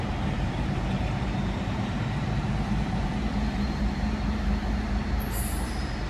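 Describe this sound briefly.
Class 56 diesel locomotive.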